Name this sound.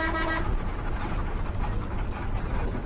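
vehicle horn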